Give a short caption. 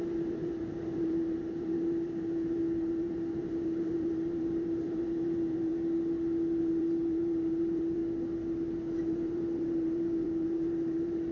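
Boeing 747-400 cabin noise during taxi, with the engines at idle: a steady rumble and one strong, steady droning hum.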